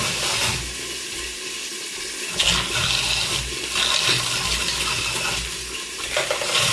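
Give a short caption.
Hand-cranked Saladmaster food processor shredding white cabbage: a continuous rasping, grinding noise from the turning cutting cone, with a low rumble underneath and a few short lulls.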